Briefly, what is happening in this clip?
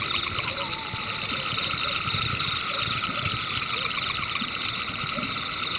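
Dense night chorus of calling animals: high, fast trilling that carries on throughout.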